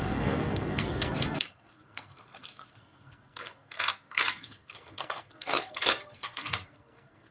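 Crisp, deep-fried breadcrumb crust of a chicken tikka bread pocket crackling as a fork breaks it open: scattered faint crunches in short clusters.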